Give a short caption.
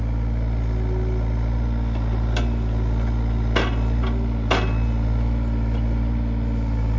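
John Deere 35G compact excavator's diesel engine running steadily while it digs.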